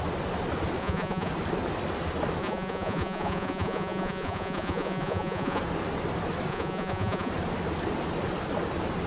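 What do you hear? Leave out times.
Waterfall: water pouring and rushing, a steady even roar of falling water with no breaks.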